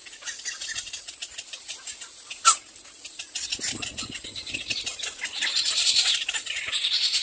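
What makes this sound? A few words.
egret chick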